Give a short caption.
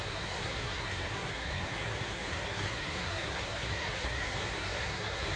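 Steady low rumble of a double-decker bus on the move, its engine and road noise heard from inside the upper deck.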